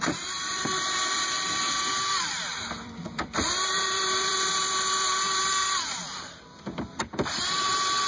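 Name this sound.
cordless screwdriver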